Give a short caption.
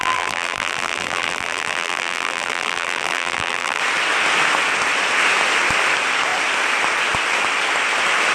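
Large crowd standing and applauding, a long unbroken round of clapping that stays steady throughout.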